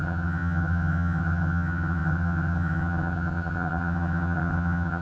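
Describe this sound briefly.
Small electric motors of a radio-controlled boat run in short throttle bursts, each one rising and falling in pitch, over a steady high whine.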